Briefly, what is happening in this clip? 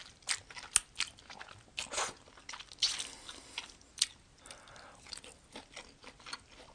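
Close-miked eating of jjapaguri, instant black-bean-sauce ramen with chunks of beef.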